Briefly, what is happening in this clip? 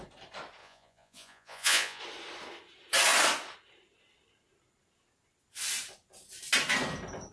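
Sand hissing as it is shaken through a round mesh sieve hung on ropes.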